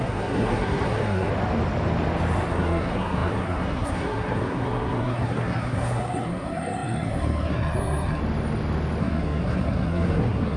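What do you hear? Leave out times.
A motor vehicle's engine running nearby over steady street traffic noise, with a low hum that holds and shifts slowly.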